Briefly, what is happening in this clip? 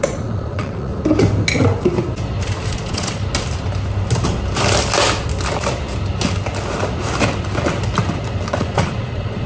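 Kitchen handling sounds as a stainless steel pot of water is readied for pasta on a gas hob.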